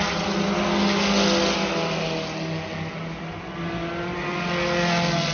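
Several sport compact race cars' four-cylinder engines running at speed around a dirt oval. They swell louder as cars pass, about a second in and again near the end.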